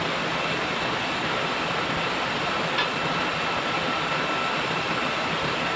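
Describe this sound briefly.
Steady machinery noise of a ship's engine room.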